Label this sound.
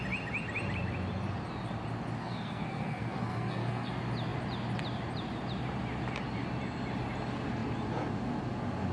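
birds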